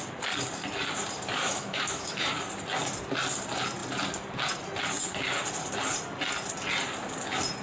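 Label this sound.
spatula stirring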